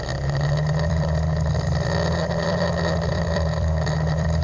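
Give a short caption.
Scooter engine running under way in traffic.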